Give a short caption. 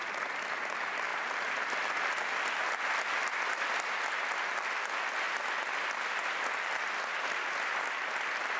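Audience applauding steadily, a dense even clapping that neither builds nor fades.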